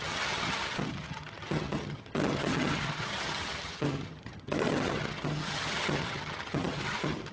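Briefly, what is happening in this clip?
Aerial fireworks display.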